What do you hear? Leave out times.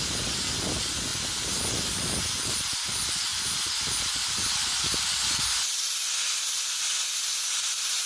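Angle grinder with an abrasive disc running at a steady whine and hissing as it grinds down the white handle scales of a knife held in a vise.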